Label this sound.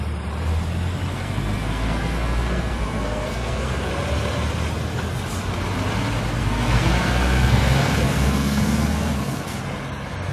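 truck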